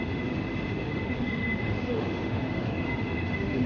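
Steady supermarket room noise: a broad hum with a steady high-pitched whine running through it.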